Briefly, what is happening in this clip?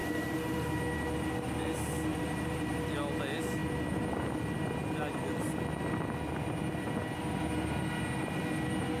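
Twin Yuchai marine diesel engines of a small vessel under way, a steady low drone with a constant hum on top, and wind buffeting the microphone on deck.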